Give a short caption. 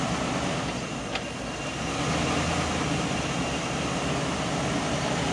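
Ford F250 pickup engine idling steadily.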